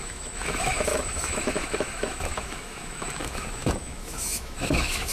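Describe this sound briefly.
Micro RC crawler (Axial SCX24) creeping over logs and rocks.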